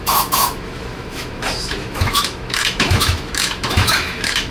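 Two short hisses of an aerosol can spraying upper cylinder lubricant into the open intake of a 125cc Lifan clone engine. Then comes the kick-starter being kicked over several times, with low thumps about a second apart and clicking, and the engine not firing.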